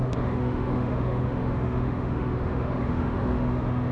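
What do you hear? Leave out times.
Single-engine propeller plane's engine and propeller droning steadily, heard from inside the cabin.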